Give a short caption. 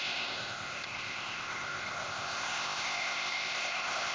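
Harvest machinery in the field. First comes a loud, even rushing noise from a John Deere 6250R tractor hauling a grain trailer over stubble. After an abrupt cut, a Claas Lexion 7500 combine harvester runs steadily alongside the tractor.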